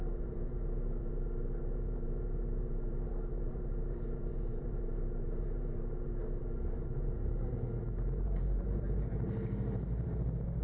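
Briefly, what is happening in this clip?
Interior sound of a New Routemaster hybrid double-decker bus on the move, heard from the upper deck: a steady drivetrain drone with a constant humming tone.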